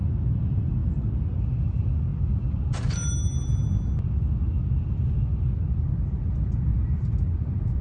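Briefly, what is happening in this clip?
Steady low rumble of an N700A Shinkansen bullet train running, heard from inside the passenger cabin.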